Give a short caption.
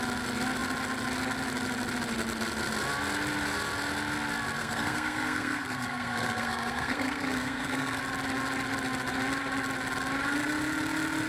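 Eachine Wizard X220 quadcopter's motors and propellers whining steadily, heard from the camera on board, the pitch stepping up and down with throttle.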